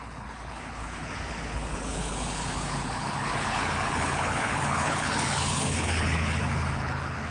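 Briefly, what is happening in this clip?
A flatbed truck approaching along the road and driving past.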